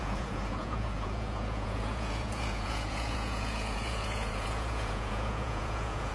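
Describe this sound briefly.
Engine of a heavily customised crawler-tracked farm machine running steadily as it drives, with a deep steady hum.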